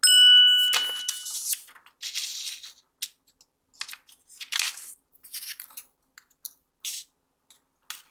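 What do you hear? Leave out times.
Sheet of origami paper crinkling and rustling under the fingers as it is folded and creased, in short scattered bursts.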